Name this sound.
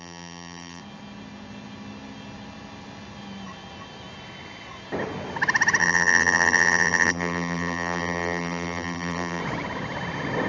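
frog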